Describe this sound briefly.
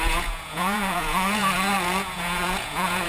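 Dirt bike engine heard close up from an on-board camera, revving up and down as it is ridden hard through a sandy motocross track.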